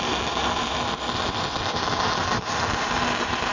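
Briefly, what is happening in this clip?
Wire-feed (MIG) welding arc crackling and sizzling steadily as a bead is run along a fillet joint on thick steel plate, as one pass of a multi-layer weld.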